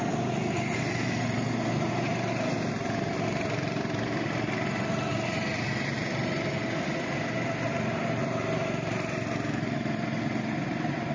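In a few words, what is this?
go-kart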